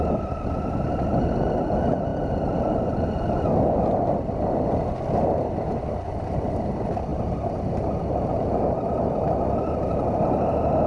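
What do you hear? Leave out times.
Triumph Tiger 800's three-cylinder engine running under way over rough gravel, heard from the bike with steady wind noise on the microphone.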